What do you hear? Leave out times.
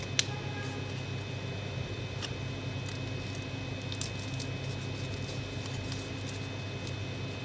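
Origami paper being folded and pinched by hand into a boat shape.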